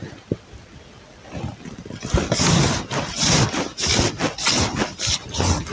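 Irregular rustling and crackling of dry reeds and branches as the angler moves among them handling the rod. It comes in quick uneven bursts starting about a second in.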